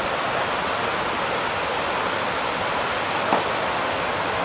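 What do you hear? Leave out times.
Waterfall pouring over rock ledges into a pool.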